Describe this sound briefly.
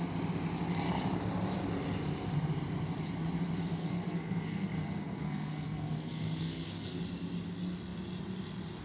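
Several full-bodied dirt-track race cars running laps on a clay oval, their engines loud and steady.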